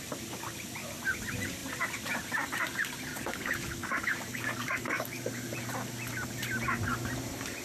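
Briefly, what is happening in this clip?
A flock of runner and Pekin ducks quacking in many short calls, with clicks from their bills dabbling in a muddy puddle.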